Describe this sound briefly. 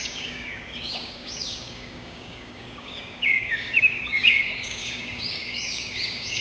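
Birdsong.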